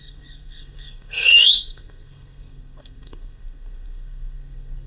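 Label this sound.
parakeet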